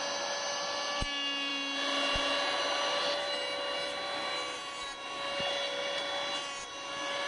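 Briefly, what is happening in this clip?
Maktec MT192 82 mm electric hand planer running and shaving wood.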